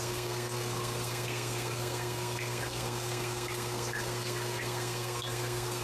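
Aquarium water dripping and trickling as a scatter of small, irregular plinks, over a steady low hum.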